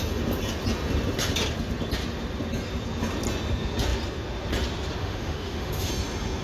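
Red LHB passenger coaches of an Indian Railways express rolling past as the train pulls into the station. The wheels make a steady rumble on the rails, with irregular sharp clacks as they cross the rail joints.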